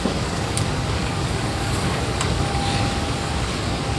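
CC201 diesel-electric locomotive's diesel engine running with a deep, steady rumble as it moves past at close range while shunting tank wagons.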